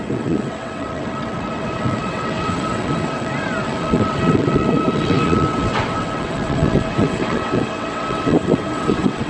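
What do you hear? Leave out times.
Jet airliner engines whining steadily at the airport, several high tones held over a fluctuating rumble. The rumble comes and goes in uneven gusts, like wind buffeting the microphone.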